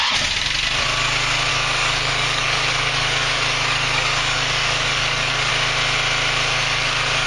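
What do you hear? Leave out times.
Small riding-mower engine on a test stand starting up: a few short pulses.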